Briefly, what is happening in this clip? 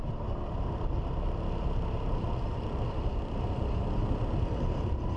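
Racing kart engine running at speed through a lap, its faint note gliding gently up and down, under a heavy steady low rumble from the onboard camera.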